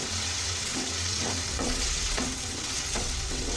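Chopped tomatoes sizzling in hot oil in a non-stick kadai. A wooden spatula stirs and scrapes through them in quick strokes about twice a second.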